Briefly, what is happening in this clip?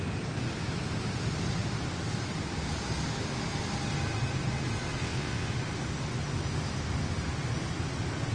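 Motorised car turntable (mâm xoay ô tô) turning a parked car, its drive motor and rollers giving a steady low mechanical rumble.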